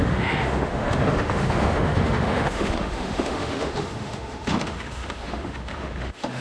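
Wooden coffin dragged on a rope over snow and sand, a steady scraping rasp. Near the end it changes to a few knocks as the coffin is carried through a doorway.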